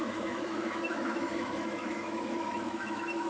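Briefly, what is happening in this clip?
A 1941 Chevrolet G7113 truck with its straight-six engine, heard from inside the cab while driving: a steady rush of wind and road noise over the engine's drone.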